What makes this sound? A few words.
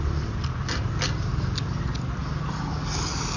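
slurping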